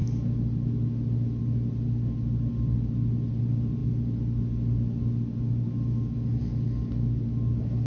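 Steady low hum at an even level, with a few faint clicks near the end.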